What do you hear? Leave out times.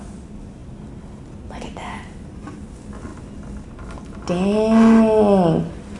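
Mostly quiet, with faint rustles and a breath.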